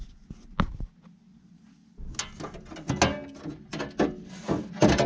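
Sheet-metal box cover being handled and lifted off: a couple of sharp knocks, then a dense run of clattering knocks and scrapes with brief metallic ringing.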